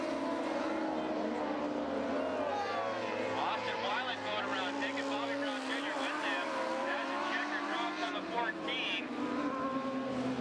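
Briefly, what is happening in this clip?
Several dwarf cars' motorcycle engines racing together on a dirt oval. The engine notes keep rising and falling as the cars accelerate and lift around the track.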